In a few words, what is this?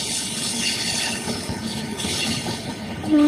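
locomotive horn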